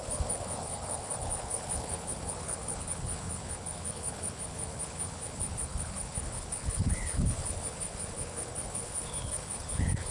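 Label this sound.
insect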